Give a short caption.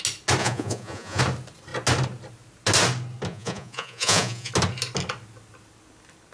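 Metal transmission parts and hand tools being handled: scattered clicks and knocks.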